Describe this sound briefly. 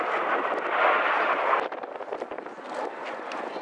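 Jet engine noise from a low formation flypast of an E-767 AWACS and T-4 jet trainers.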